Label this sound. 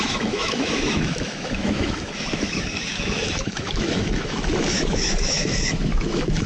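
fish splashing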